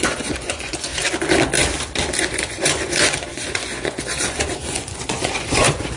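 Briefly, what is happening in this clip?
A stubborn cardboard trading-card collection box being worked open by hand: irregular crinkling and clicking of cardboard and plastic packaging.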